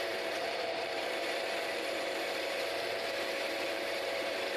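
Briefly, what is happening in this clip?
Bernardo P 600 G metal lathe running steadily at about 560 rpm while a parting blade in a rear toolpost cuts into a steel bar: a steady whine over a constant cutting hiss, with no squeal or chatter, the sign of a clean, stable parting cut.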